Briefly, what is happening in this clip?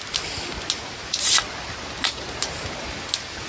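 Scattered short sharp clicks and light taps of objects being handled, over a faint hiss.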